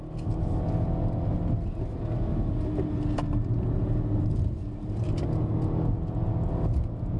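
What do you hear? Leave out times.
Cabin sound of a BMW F30 330i's turbocharged 2.0-litre four-cylinder engine under load on a winding uphill drive, its pitch rising and falling with throttle and gear changes over steady road and tyre noise.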